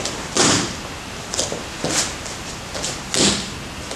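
Two sharp snaps, about three seconds apart, from a young taekwondo student's techniques during the Taegeuk Oh Jang form: the cotton uniform cracking as a strike or block is snapped out. Softer rustles and light bare-foot steps on the foam mat come between them.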